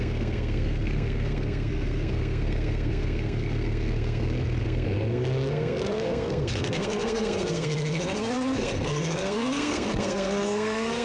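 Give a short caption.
Osella FA30 racing prototype's engine, first running at a steady low note.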